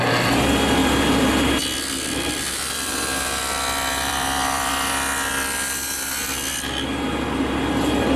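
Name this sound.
table saw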